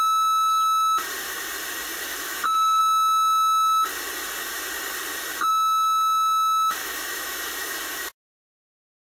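Audio from a homemade FM receiver picking up a 1.3 kHz test tone from a transmitter that is switched on and off and deliberately over-modulated to 110% FM. The tone sounds three times, each about a second and a half long and about three seconds apart, with hiss from the receiver between; near the end the sound cuts off suddenly.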